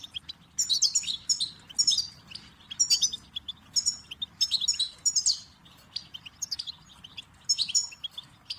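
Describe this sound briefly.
European goldfinch singing: rapid, twittering runs of high notes, one phrase after another with short gaps between.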